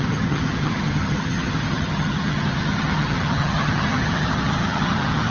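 Steady outdoor background noise: a low, even rumble and hiss with no distinct events.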